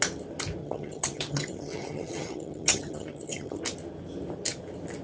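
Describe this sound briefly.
Close-miked chewing of a mouthful of fried rice, with wet mouth clicks and lip smacks, while fingers squish and mix rice on a banana leaf. Frequent sharp irregular clicks throughout.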